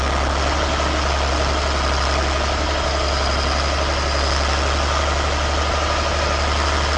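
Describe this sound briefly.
Zetor Crystal 16145 Turbo tractor's six-cylinder turbo diesel running as it drives, heard from the bonnet beside the exhaust stack, with a high whine over the engine note.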